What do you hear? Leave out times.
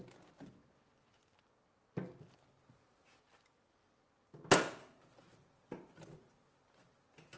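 Split firewood pieces of post oak, red oak and pecan being set down one after another on a bed of coals in a wood stove's firebox: a string of wooden knocks and scrapes.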